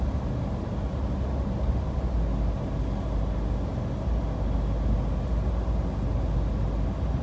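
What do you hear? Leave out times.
Steady low rumble of a car idling while stopped, heard from inside the cabin, with a faint steady hum.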